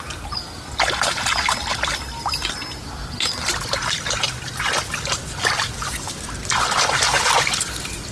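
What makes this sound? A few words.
water splashing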